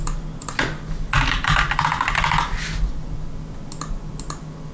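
Typing on a computer keyboard: a fast run of keystrokes for the first few seconds, then a few single clicks near the end.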